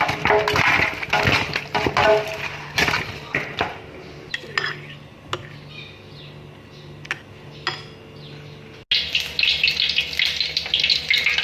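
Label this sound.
deep frying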